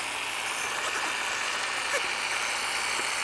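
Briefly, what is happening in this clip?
Handheld electric paddle mixer running steadily in a bucket, blending self-leveling epoxy resin and hardener with powdered filler.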